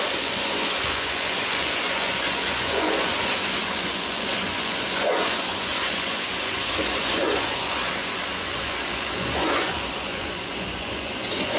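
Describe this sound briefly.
Steady sizzle of meat, tomato and herbs frying in an aluminium pressure cooker.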